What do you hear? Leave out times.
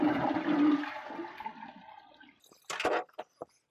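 Toilet flushing with its water supply shut off.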